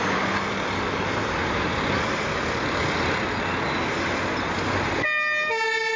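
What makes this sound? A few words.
fire engine siren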